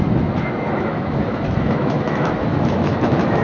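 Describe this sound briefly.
Jet airliner's turbofan engines on final approach, a steady rushing rumble that grows gradually louder, with a faint high whine held over it.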